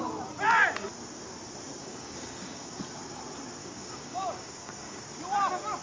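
Voices shouting on an open football pitch: two loud calls right at the start, a fainter one about four and a half seconds in and another near the end, over a steady outdoor hiss. A single short knock comes about three seconds in.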